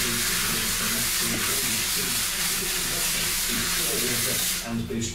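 Plastic devilling float, its screw tip just proud of the face, rubbed over fresh sand-and-cement render: a steady scratchy hiss that fades out about four and a half seconds in. The rubbing compresses the render and scores a scratch key into it for a skim coat.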